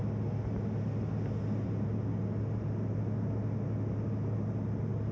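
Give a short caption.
Steady cabin noise of a regional jet airliner in flight: engine and airflow noise from a window seat, with a strong low hum.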